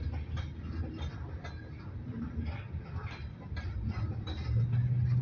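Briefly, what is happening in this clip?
Empty rock train of open-top hopper cars rolling past.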